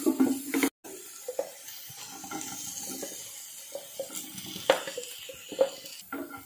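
Wooden spatula scraping and stirring chopped onions as they sizzle in oil in a non-stick pan. The sound drops out briefly about a second in, then a faint steady sizzle continues, broken by a few light knocks.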